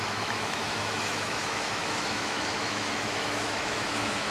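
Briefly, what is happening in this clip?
Double-stack container train passing: steady noise of its cars' steel wheels running on the rails, with a low steady hum underneath.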